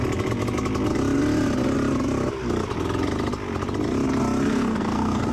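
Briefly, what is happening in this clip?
Two-stroke Kawasaki Ninja 150 motorcycle engine in a dirt-bike build, revving up and down over and over as it is ridden, its pitch rising and falling with the throttle and gear changes. The engine is fresh from a rebuild.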